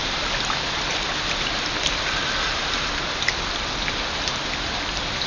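Steady wind rushing through lakeside trees and buffeting the microphone, with a few faint ticks over it.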